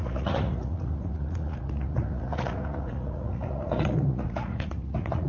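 Fingers picking stickers (burrs) out of the tread of a rubber shoe sole: scattered small clicks and scratches.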